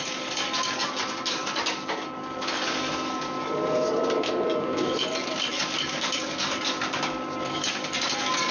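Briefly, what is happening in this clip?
Metal arcade coins clinking and clattering in a coin pusher machine, as scattered clicks and knocks over the machine's steady hum and tones.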